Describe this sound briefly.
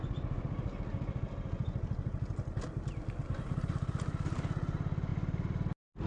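Motorcycle engine running steadily under way, a fast low pulsing.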